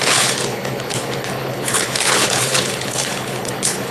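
Soft, intermittent rustling and crinkling of paper towels handled on a cookie sheet, with a single sharp click near the end.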